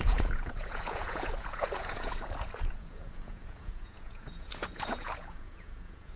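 Water sloshing and splashing around a fishing boat, with a steady rumbling outdoor noise and a few louder splashes about two and a half and four and a half seconds in, as a hooked pike is brought to the boat.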